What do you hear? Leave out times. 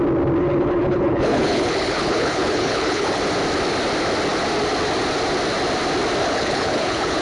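Hybrid rocket engine, the team's DHX-400 'Nimbus', firing on a static test stand: a loud, steady rushing noise with a faint high whistle.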